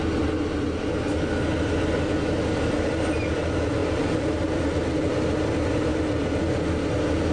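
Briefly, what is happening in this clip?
Inside the cabin of a moving Scania N250UD double-decker bus: the air-conditioning unit gives a loud, steady drone that largely covers the engine, which runs faintly beneath it.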